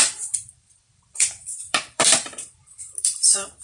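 Handling noise from a small twine-tied bundle of paper note cards: about five short, crisp paper-and-card sounds spread over four seconds, with quiet gaps between them.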